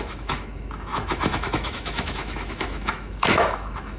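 Scissor blades scratching and scraping at the seal of a small cardboard box, a run of light scratches and small clicks, with one louder short scrape about three and a half seconds in.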